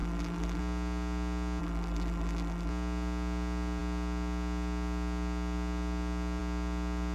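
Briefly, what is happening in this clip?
Steady, buzzy electrical mains hum with many overtones, unchanging throughout and with no other sound over it.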